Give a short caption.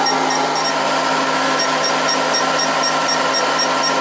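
Diode-laser hair-removal machine running: a steady hum from its cooling unit.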